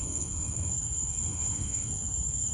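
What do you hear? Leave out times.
Night insects chirring in a continuous high-pitched drone over a faint low rumble.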